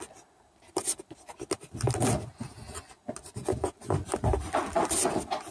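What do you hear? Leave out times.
Handwriting on paper: scratchy pen strokes that come in short spells with pauses between them, plus a few sharp clicks and taps.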